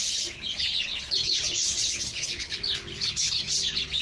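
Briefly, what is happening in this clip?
A flock of budgerigars chattering and warbling together, a continuous mass of quick chirps that swells and eases in waves.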